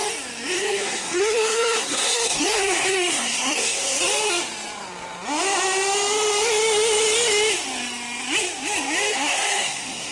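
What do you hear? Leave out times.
Small two-stroke nitro (glow-fuel) engines of 1/8-scale RC racing trucks, revving high and easing off in quick succession as the trucks accelerate down straights and brake for corners. The pitch keeps sweeping up and down in a high-pitched buzzing whine.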